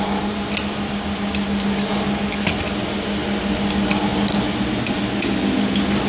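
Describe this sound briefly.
Scattered light clicks and taps of plastic and circuit-board parts being handled as a laptop motherboard is unclipped and lifted out of its base.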